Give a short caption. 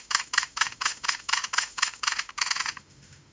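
A small plastic toy container being shaken so that the flakes inside rattle out into a hand.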